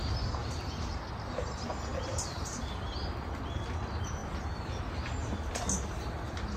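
Small birds chirping in short repeated calls over a faint, steady low rumble, with a few light clicks.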